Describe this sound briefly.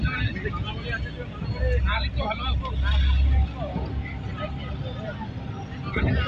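Busy street traffic heard from a moving open-sided rickshaw: engine and road rumble throughout, short horn toots, and people's voices nearby.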